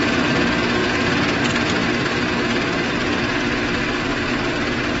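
Reel-to-reel film projector running, a steady rapid mechanical whirring clatter.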